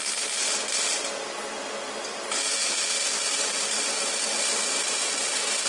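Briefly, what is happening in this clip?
Factory machinery in an industrial robot cell running: a loud steady hiss over a hum of many steady tones.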